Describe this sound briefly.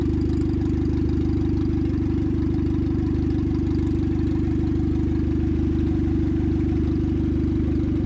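Turbocharged Honda D16 four-cylinder engine idling steadily with the radiator open while the cooling system is burped of air.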